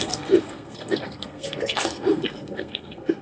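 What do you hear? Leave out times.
Close-up chewing of crunchy hot cocoa cereal with marshmallows in milk.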